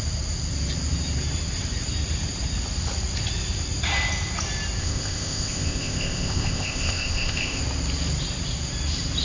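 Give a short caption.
Forest ambience: insects buzzing in steady high tones over a steady low rumble, with a few faint clicks.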